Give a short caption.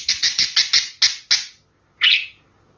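A budgerigar warbling.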